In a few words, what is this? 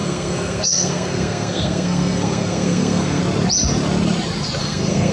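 bird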